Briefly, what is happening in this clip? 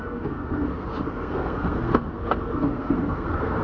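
15-inch-gauge railway passenger carriages rolling past slowly: a steady rumble of wheels on rail.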